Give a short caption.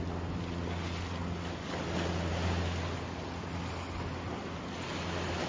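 Sea surf breaking and washing over a rocky shore, with wind buffeting the microphone.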